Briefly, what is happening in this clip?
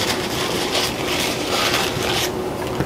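Paper towel rustling and crinkling in a series of short bursts as washed strawberries are wiped dry by hand.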